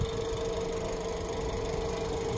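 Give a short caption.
Jeep Compass engine idling, heard from the open engine bay: a steady low running hum with a constant whine over it.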